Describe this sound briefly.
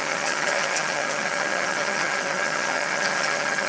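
Tracked mobile jaw crusher running under load as it crushes rock. Its engine and machinery give a steady mechanical din with a constant high whine, while crushed stone pours off the discharge conveyor.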